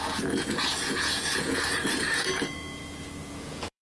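Metal spoon stirring a liquid seasoning mixture in a stainless-steel measuring cup, scraping and clinking against the sides. About two and a half seconds in comes a sharper clink that leaves a short metallic ring, then the sound cuts off abruptly just before the end.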